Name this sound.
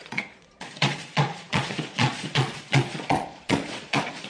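ice chipping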